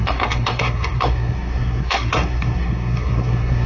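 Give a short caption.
Long screwdriver tightening a CPU cooler's spring-loaded mounting screws down through the heatsink.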